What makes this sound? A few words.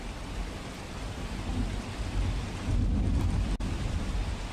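rain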